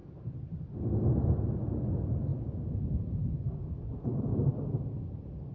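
Rolling thunder: a long, deep rumble that builds about a second in and swells again about four seconds in.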